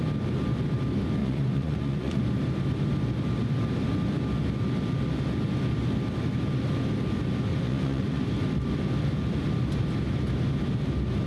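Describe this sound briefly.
Cabin noise inside an Embraer E170 airliner descending on approach: the steady rumble of its General Electric CF34-8E turbofan engines and the airflow over the fuselage, with a thin steady tone above it.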